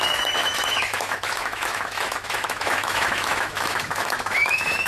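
Audience applauding a live band at the close of a concert, dense steady clapping, with a long high whistle near the start and another near the end.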